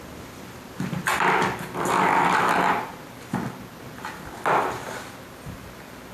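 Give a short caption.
A kitten scrabbling and rolling in a plastic basin.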